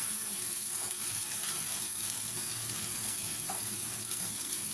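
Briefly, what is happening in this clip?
Canned sardines in tomato sauce sizzling in hot oil in a wok with sautéed garlic and onions, a steady loud hiss, while a spatula stirs through them with faint scrapes.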